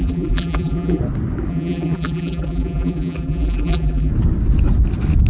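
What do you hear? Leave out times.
Fingers picking at a fried fish on a paper towel in a foil tray, making scattered light clicks and crinkles over a steady low outdoor rumble.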